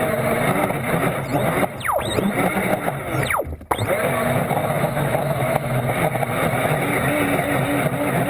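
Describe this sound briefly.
Electric RC speedboat running at speed.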